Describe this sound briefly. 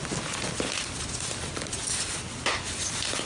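Hands crushing and crumbling blocks of gym chalk over a tray of loose chalk pieces: a dense run of dry crunches and crackles.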